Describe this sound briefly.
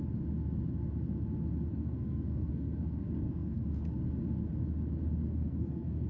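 Cabin noise of a Boeing 737-800 in flight, heard from a window seat over the wing: its CFM56-7B engines and the rushing air make a loud, even, deep rumble. A faint steady whine sits above the rumble.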